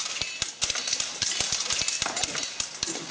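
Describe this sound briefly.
Practice swords clashing in group sparring: a rapid, irregular stream of sharp clacks and knocks from several pairs of fighters at once.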